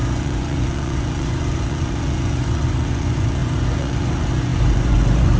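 An engine idling steadily with a low hum, getting louder over the last second and a half.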